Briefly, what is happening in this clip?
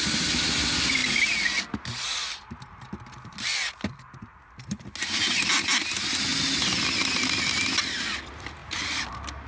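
Cordless drill with an 8 mm metal drill bit boring through the centre of a post box cam lock, destroying the pins inside. The drill runs in repeated spells with brief stops, the bit grinding against the metal with a high whine.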